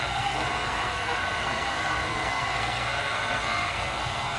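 Heat gun running steadily: an even blowing hiss over a low motor hum, warming the tint film so it softens and lies down onto the mirror's marker lens.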